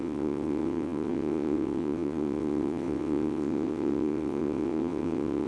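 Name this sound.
welder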